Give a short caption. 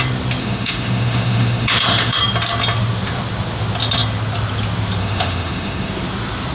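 Scattered metallic clicks and clinks of a hand tool on the fittings of a galvanized steel pipe handrail as the rail is adjusted and the fitting tightened.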